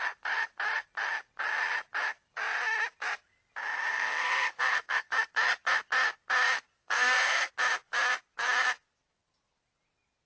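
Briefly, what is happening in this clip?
Recorded wild chicken calls played back as a hunting lure for wild roosters.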